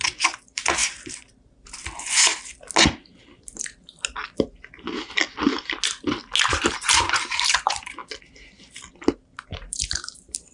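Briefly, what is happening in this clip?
Close-miked chewing and crunching of a strawberry rare cheese tart, in irregular clusters of crisp clicks.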